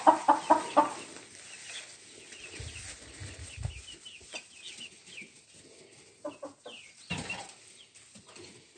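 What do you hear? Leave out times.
Chickens clucking in a coop.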